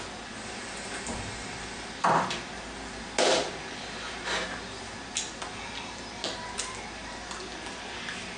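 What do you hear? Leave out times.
Handling noise: a few sharp knocks and clicks.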